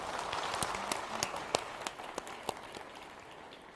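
Audience applauding, the clapping dying away over a few seconds.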